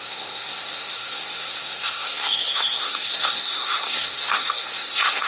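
Insects chirring steadily, a faint continuous high trill, with a few soft clicks and knocks near the end.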